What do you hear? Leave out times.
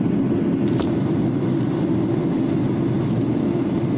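Steady cabin noise of a Boeing 737-800 in flight, heard inside the cabin over the wing: a deep, even rumble of its CFM56-7B turbofans and the airflow.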